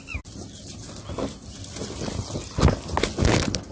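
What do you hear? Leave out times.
Dry grass stems rustling and crackling in irregular sharp bursts as they are pushed aside close to the microphone.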